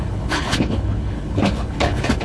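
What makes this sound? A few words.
cooking pots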